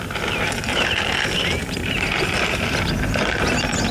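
Small child's bicycle being pedalled, its mechanism creaking and clicking in irregular squeaks.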